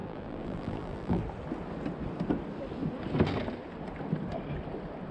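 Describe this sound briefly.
Steady rush of river current running over shallows and rocks around a kayak, with a few brief knocks and splashes from paddle and hull.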